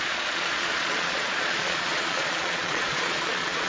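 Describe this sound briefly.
Lionel O-gauge model train, a Reading T-1 steam locomotive pulling a freight train, running around the track.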